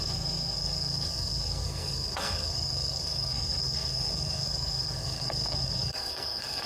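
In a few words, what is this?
insects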